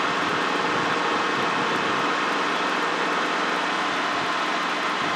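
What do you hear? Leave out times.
Helicopter engine and rotor noise heard inside the cockpit in cruise flight: a steady, even rush with no change.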